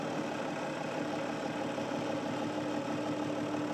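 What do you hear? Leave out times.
Diesel engine of a Mercedes G400d idling steadily.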